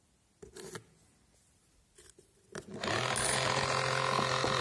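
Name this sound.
gum machine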